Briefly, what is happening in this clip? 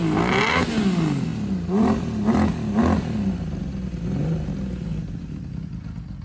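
Honda CBX1000's air-cooled inline-six engine through a custom exhaust.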